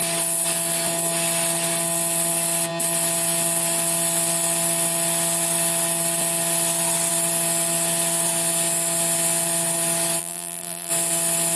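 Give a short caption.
Sandblast cabinet in use: a steady hiss from the blast gun as it strips paint and rust from a part, with a steady hum underneath.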